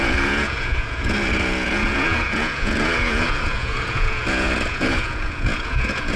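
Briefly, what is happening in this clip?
Enduro dirt bike engine heard from the rider's helmet camera, its pitch rising and falling over and over as the throttle is opened and closed on a rough trail.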